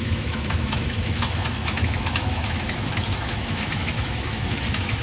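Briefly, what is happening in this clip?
N-scale model train of tank cars running along the track: a steady low hum with many light, irregular clicks from the wheels on the rails.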